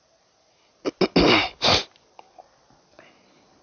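A man sneezing about a second in: two quick catches of breath, then two loud bursts of noise.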